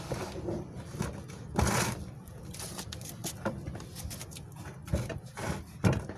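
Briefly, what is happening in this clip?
Handling noise on the wooden fuigo box bellows: irregular knocks, scrapes and rustles as its wooden parts are moved by hand.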